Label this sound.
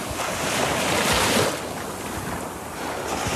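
ocean waves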